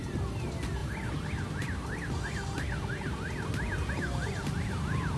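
Siren-like wail that sweeps quickly up and down about three times a second, starting about half a second in and stopping near the end, over a steady low rumble and evenly spaced ticks.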